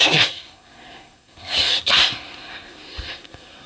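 Two short, breathy bursts from a person, about a second and a half apart.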